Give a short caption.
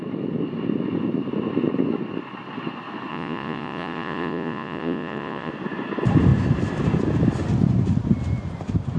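A passing train.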